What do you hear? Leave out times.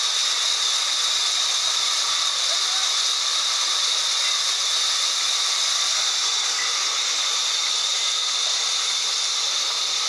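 Sawmill band saw running and ripping a slab of red hardwood.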